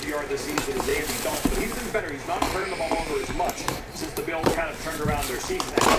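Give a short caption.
Plastic shrink wrap on a cardboard trading-card box being slit with a small knife and pulled off: faint crinkling and rustling with a few sharp crackles.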